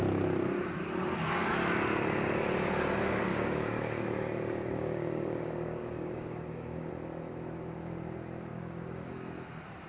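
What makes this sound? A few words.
vehicle engine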